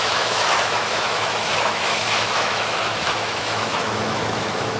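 Sugarcane harvester working through standing cane, its engine a steady low hum under an even wash of cutting and machinery noise, with wind on the microphone.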